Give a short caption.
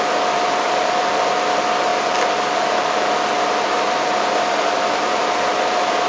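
Steady hiss with a constant thin whine a little under 1 kHz, unchanging throughout: the background noise of the live broadcast's audio feed.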